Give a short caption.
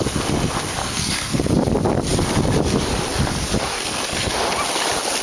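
Wind rushing over the microphone of a moving skier, mixed with skis hissing and scraping over packed snow, swelling and easing in uneven surges.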